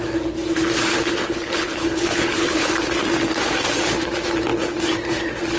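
Nylon fabric rustling and crinkling as a rolled inflatable sleeping pad is pushed and worked into its stuff sack, in irregular scrapes and swishes. A faint steady hum runs underneath.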